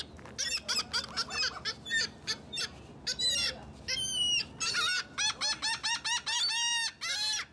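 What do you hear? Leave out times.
A flock of laughing gulls calling over one another: many short rising-and-falling calls, some strung together in quick runs of several notes.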